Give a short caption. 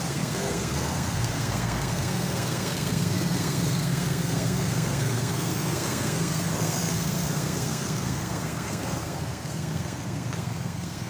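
Busy street traffic: motorcycles and cars passing close by, giving a steady engine and tyre drone that swells louder a few times as vehicles go past. Indistinct voices are mixed in.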